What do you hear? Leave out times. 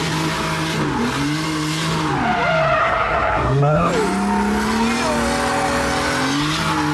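Turbocharged drift car's engine revving hard.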